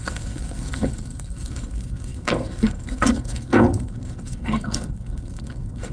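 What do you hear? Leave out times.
Plastic garbage bags crinkling and rustling as they are pulled and shifted in a dumpster, with scattered light knocks and clicks.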